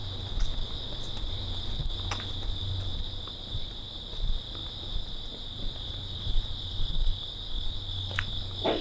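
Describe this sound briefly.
Crickets chirping in a steady, high chorus, with an uneven low rumble underneath and a few faint scattered clicks.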